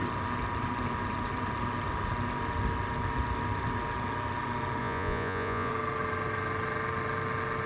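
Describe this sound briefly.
Belt-driven metal lathe running steadily while a twist drill in the tailstock bores into the spinning metal workpiece, a constant hum and whine with a few sharp clicks.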